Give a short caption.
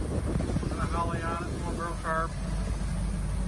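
A Ford 400 cubic-inch V8 with dual Flowmaster exhaust idling steadily.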